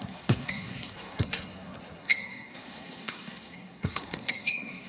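Badminton rally: sharp racket hits on the shuttlecock about once a second, with brief high squeaks of players' shoes on the court mat as they lunge and push off.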